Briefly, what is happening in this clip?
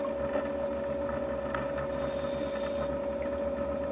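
Underwater recording.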